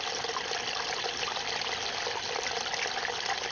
Greentree Park Cascade, St. Louis, Missouri, USA - Greentree Cascade
Small cascade near bridge. Distant hum of power lines and electric substation.